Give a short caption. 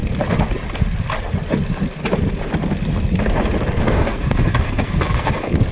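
Mountain bike descending a dry, rocky dirt trail: tyres rolling and crunching over dirt and stones, with frequent knocks and rattles from bumps, and wind buffeting the microphone as a steady low rumble.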